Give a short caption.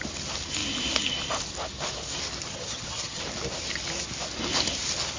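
Three-week-old piglets grunting softly while chewing and rustling through grass and leaves.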